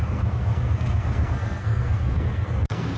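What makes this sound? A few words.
car engine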